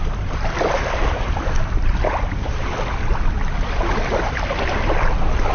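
Wind buffeting the microphone in a steady low rumble, with small waves lapping softly and irregularly at the sandy shore.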